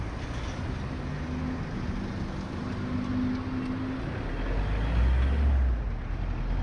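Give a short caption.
Passing cars and a light van driving through a roundabout over a continuous traffic rumble. Their engine notes rise and fall in pitch one after another as each vehicle slows, turns and pulls away.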